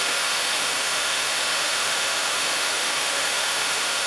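Hot air gun blowing steadily, a rush of air with a faint motor whine, heating a low-temperature solder splice on a wire joint until the solder melts.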